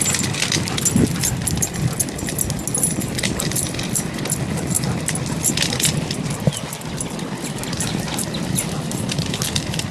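Metal dog tags and leash clips jingling irregularly with the dog's movement, over a steady low rumble of moving along the pavement.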